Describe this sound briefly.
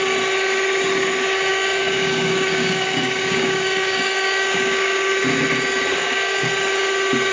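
Handheld electric mixer running at a steady whine as its beaters whip egg whites into meringue in a plastic bowl, with irregular knocks of the beaters against the bowl.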